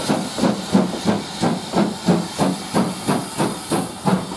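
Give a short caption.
GWR Manor class 4-6-0 steam locomotive 'Dinmore Manor' passing close under power.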